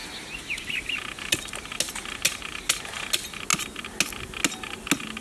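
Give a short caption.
A heavy butcher's knife chopping through a mutton rib rack onto a wooden chopping block.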